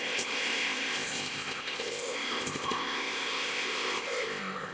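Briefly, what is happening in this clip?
Electric hand mixer running at a steady speed, its beaters whirring through meringue in a bowl.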